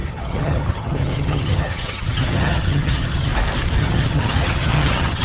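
Mountain bike rolling over a rough, sandy dirt road, with an uneven rattle and knocking from the bike over the bumps and a steady low rumble underneath.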